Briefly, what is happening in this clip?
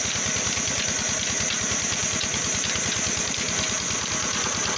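Large sawmill band saw running steadily while ripping a log lengthwise: a fast, even machine rhythm under a steady high-pitched whine.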